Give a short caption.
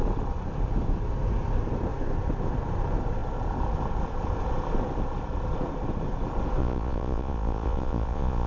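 Yamaha FZ25 motorcycle's single-cylinder engine running steadily at cruising speed, mixed with wind rushing over the camera microphone and road noise.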